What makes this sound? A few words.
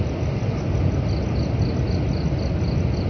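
insects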